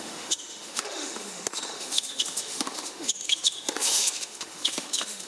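Tennis shoes squeaking on a hard court, with a ball bouncing off the court in sharp knocks. A steady murmur from the arena crowd runs underneath.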